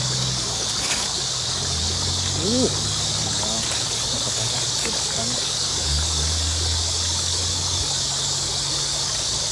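Steady high-pitched outdoor hiss at a riverbank, with a low hum beneath it and a short rising-and-falling whistle-like call about two and a half seconds in.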